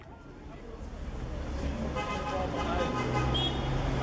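City street traffic: vehicle engines and tyres, growing louder as cars pass close by.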